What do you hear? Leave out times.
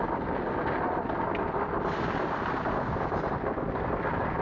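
Muller Martini DS 240 three-knife book trimmer running: a steady, even mechanical noise with no pauses.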